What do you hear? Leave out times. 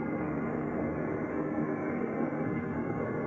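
Steady jet engine and airflow noise heard inside the cabin of an Airbus A321 climbing after takeoff, with a constant hum of steady tones beneath the rush.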